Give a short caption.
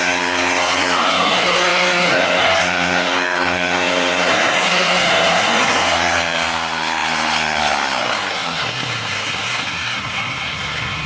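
Small engines on a homemade flying platform running steadily at high speed.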